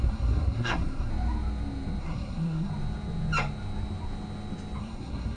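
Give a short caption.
Stadler FLIRT electric multiple unit heard from the cab.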